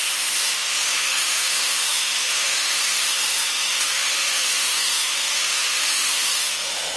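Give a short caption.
Angle grinder with a flap disc spinning up and grinding steel with a steady whine.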